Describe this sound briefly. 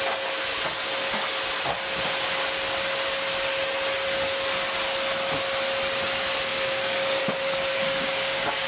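Vacuum cleaner running steadily: a constant motor whine at one pitch over the hiss of the airflow.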